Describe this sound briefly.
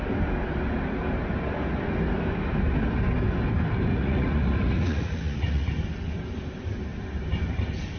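ČD railjet passenger train rolling in along the platform with a steady low rumble.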